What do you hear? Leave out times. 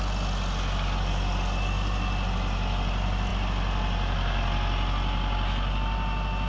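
Lamborghini 874-90T tractor's diesel engine running steadily under load as it pulls a plough through wet, muddy soil.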